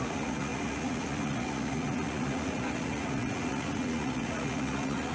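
Heavy diesel engine running steadily, a constant low hum with no change in pitch.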